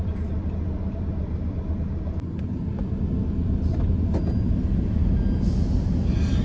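Diesel car engine idling, heard from inside the cabin, with a few light clicks and, near the end, a short hiss of compressed air from a tyre inflator hose at the wheel.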